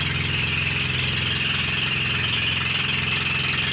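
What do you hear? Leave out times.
Outrigger boat (bangka) engine running steadily at cruising speed, with water rushing along the hull as the boat is underway.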